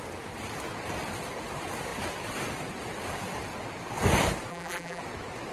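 Steady rush of a flowing stream, with one short loud flap of tent fabric being shaken out about three and a half seconds in.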